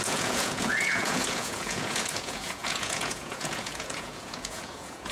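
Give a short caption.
Plastic compost bag and tarp rustling and crinkling in irregular bursts as potting compost is tipped out of the bag onto the tarp and mixed by hand.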